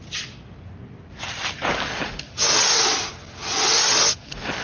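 Two loud bursts of harsh hissing noise, each about half a second long and a second apart, with fainter rustling noise before them.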